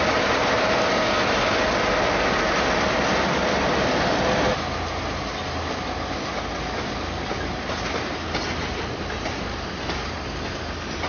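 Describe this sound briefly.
ALCO RSD16 and GR12 diesel locomotives passing close by with their engines running and a steady whine.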